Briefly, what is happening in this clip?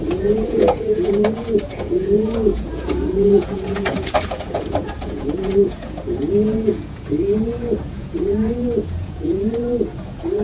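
Pakistani domestic pigeons cooing in a small loft.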